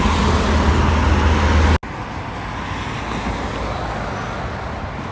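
Street traffic noise with a motor vehicle's engine rumbling close by, loud and steady. About one and a half seconds in it stops abruptly and gives way to quieter, even outdoor background noise.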